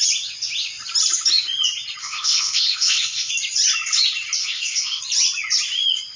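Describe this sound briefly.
Small birds chirping in quick, busy runs of short high calls, with a few brief lulls.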